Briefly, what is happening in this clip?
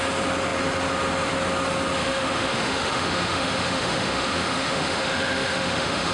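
Steady drone of running factory machinery.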